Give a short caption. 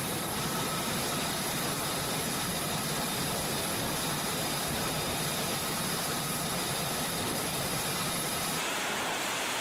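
Jet engines of carrier aircraft running on the flight deck, with an F/A-18 Super Hornet taxiing forward.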